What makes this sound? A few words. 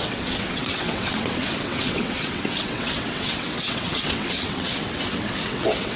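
trading cards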